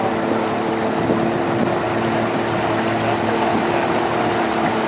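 Boat motor running at a steady pitch, with wind buffeting the microphone.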